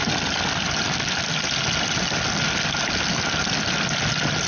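White perch deep-frying in hot grease in a small basket fryer: a steady frying hiss, with a faint steady tone underneath.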